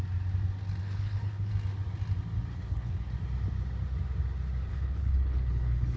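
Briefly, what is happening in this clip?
Off-road 4x4's engine running low and steady, heard from inside the cab.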